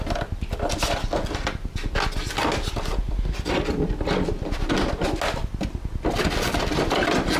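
Hand rummaging in a polystyrene foam packaging insert, with the foam rubbing and scraping and some short knocks as plastic parts are worked loose. It gets busier near the end.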